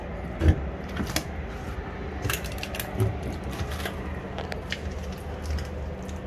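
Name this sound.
footsteps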